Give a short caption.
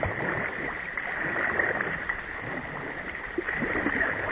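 Whitewater river rapids rushing around a kayak at very high flow, heard close up from the boat.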